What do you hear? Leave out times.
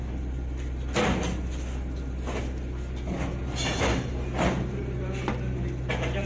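Scattered sharp knocks and clanks of escalator installation work, about seven in all.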